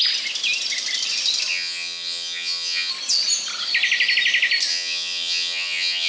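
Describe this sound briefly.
Small birds chirping and calling in a busy chorus: many overlapping short chirps, rapid rattling trills and the odd clear whistled note.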